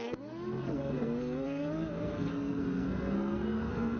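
Racing engines accelerating hard down a quarter-mile drag strip: the revs climb, dip at gear changes, then climb again.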